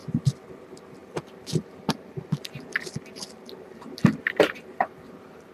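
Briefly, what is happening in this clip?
Kittens playing on a sisal-rope cat tree.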